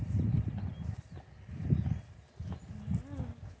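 A horse close to the microphone while being stroked: low, irregular bursts of sound in three or four short clusters.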